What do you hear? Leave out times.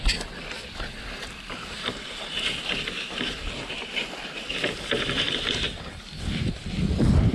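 Wind rumbling on a helmet camera's microphone.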